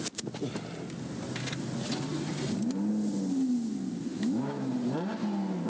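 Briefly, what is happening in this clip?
Lamborghini Huracán's V10 engine running.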